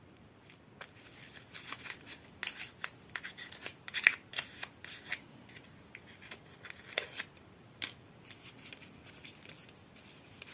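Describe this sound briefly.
Crinkly wrapper of a cone-shaped chocolate candy being peeled and torn open by hand: irregular sharp crackles and tearing in bursts.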